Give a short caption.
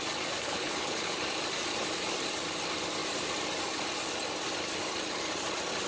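Steady, unbroken hiss of a compressed-air paint spray gun, with the air compressor feeding it running underneath.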